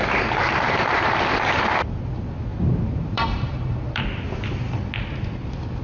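Audience applauding, cut off suddenly about two seconds in. Then a snooker break-off: a sharp click of the cue striking the cue ball, the cue ball cracking into the pack of reds just under a second later, and one lighter click of balls colliding about a second after that.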